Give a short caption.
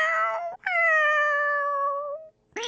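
A person imitating cats with the mouth: about a dozen drawn-out meows in a row, many sliding up or down in pitch.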